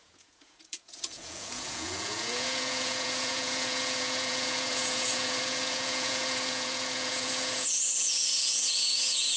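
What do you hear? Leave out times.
A few clicks and knocks as a tool holder is fitted to the quick-change toolpost.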